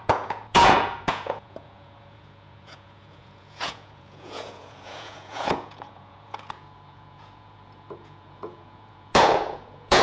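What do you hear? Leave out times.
Estwing axe chopping into pine boards.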